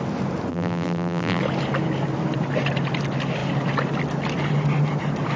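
Retrievers digging in a muddy puddle: irregular wet scrabbling and splashing of paws in mud and water, over a faint steady low hum.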